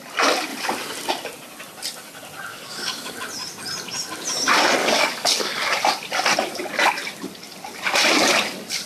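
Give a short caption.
Portuguese water dog splashing in a plastic kiddie pool: irregular bursts of sloshing and splashing water.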